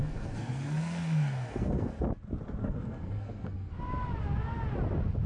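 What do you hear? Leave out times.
Small hatchback car engines revving up and down in low gear as they drive over a rutted, muddy dirt track, with wind on the microphone.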